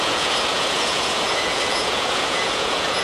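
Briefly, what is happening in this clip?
A passenger train rolls past, its cars making a steady loud rumble and clatter over the rails.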